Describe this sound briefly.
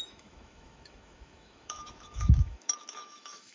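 Metal teaspoon clinking against a ceramic tea cup as tea is stirred.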